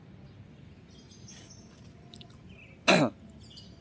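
A person gives one short cough about three seconds in, over faint bird chirping.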